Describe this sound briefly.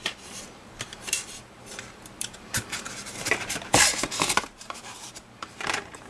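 Cardboard box packaging and plastic eyeglass frames being handled as the glasses are taken out of their box: scattered rustles and scrapes with a few sharp clicks.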